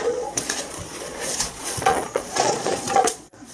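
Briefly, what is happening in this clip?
A plastic food tray rustling, scraping and clattering against a wooden floor as a toddler handles it.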